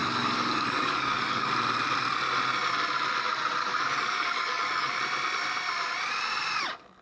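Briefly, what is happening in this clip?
Corded electric drill boring through a perforated steel plate on a wooden post.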